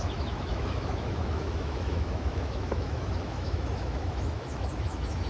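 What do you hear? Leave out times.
Steady low roar of the Gathiba River's rushing water and waterfall.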